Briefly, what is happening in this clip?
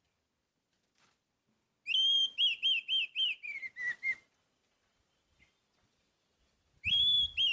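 Orange-headed thrush singing.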